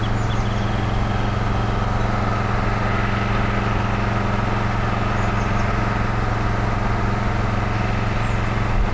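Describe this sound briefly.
Steady low outdoor hum with faint, short high bird chirps now and then.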